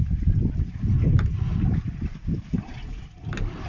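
Uneven low rumble of wind buffeting the microphone aboard a fishing boat at sea, with a couple of sharp clicks, one about a second in and one near the end.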